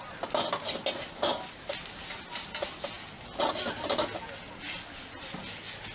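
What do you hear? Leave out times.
A metal ladle clanks and scrapes against a wok at an irregular pace while rice is stir-fried, over the sizzle of frying.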